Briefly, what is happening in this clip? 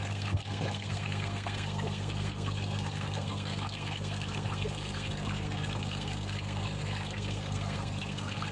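Water trickling and splashing steadily into a fish tank, over a low steady hum.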